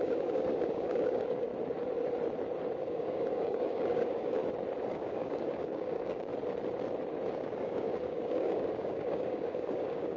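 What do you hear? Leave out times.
Speed trikes coasting downhill on asphalt: a steady, loud rolling rumble of their wheels, hard plastic rear wheels among them, on the road surface.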